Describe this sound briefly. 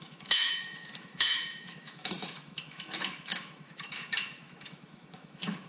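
Steel parts of a B&W Companion fifth-wheel hitch clanking and clinking as the release handle, its pin and chain are fitted into the hitch head.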